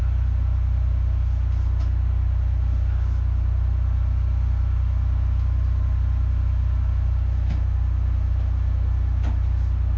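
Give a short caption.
Engine of a high-pressure drain jetter running steadily: a loud, low drone with a regular pulsing, and a few faint clicks over it.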